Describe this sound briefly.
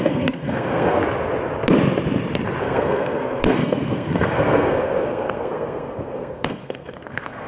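A 500-gram, 24-shot firework cake firing.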